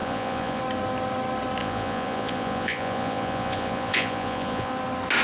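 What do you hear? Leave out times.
MIG welder at the workbench.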